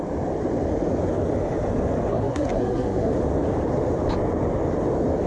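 Steady, loud rushing of creek water pouring over a low concrete spillway.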